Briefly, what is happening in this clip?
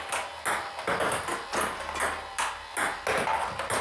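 Table tennis practice against underspin.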